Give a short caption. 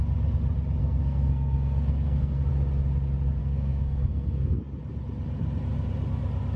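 1956 Ford Thunderbird's Y-block V8 idling steadily.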